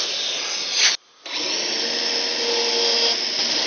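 Cordless drill held in a drill-guide stand, boring 30 mm recesses into a board with a Forstner bit. The motor runs steadily, stops about half a second in, then starts again and runs for about three seconds before stopping near the end.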